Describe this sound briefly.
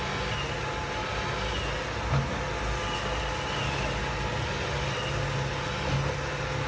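Roomba 620 robot vacuum running: a steady hum of its motor and brushes with a few thin steady tones over it, and a few brief clicks.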